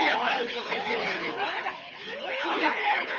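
A group of children chattering and calling out all at once, many high voices overlapping, with a brief dip in the noise a little past halfway.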